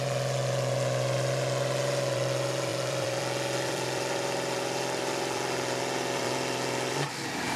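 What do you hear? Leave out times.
John Deere 4020's six-cylinder engine running hard under load while pulling a weight-transfer sled.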